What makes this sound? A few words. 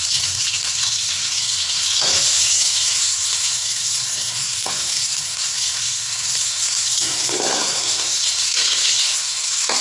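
frying onions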